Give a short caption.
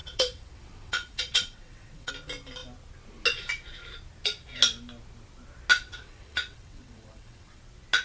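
Metal spoon clinking and scraping against a jar while scooping out Alfredo sauce: many short, sharp clinks at an irregular pace, some in quick pairs.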